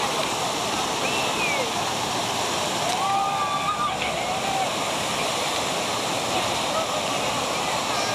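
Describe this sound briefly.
Steady rush of water cascading over a ledge into a churning channel, with voices calling out faintly now and then.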